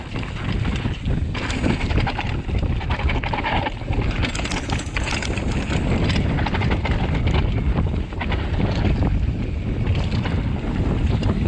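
Wind buffeting the microphone during a fast mountain-bike descent, a steady low rumble throughout. Over it come the crunch of tyres on loose slate and quick rattling knocks from the titanium hardtail bike jolting over the rocks.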